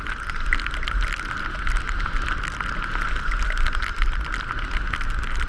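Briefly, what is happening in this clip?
Wind rushing over the microphone of a skier's mounted camera during a fast descent, with heavy low buffeting and a steady whistling tone.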